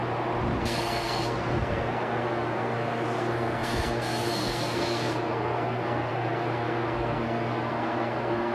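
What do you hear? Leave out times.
Spray gun spraying water-based paint.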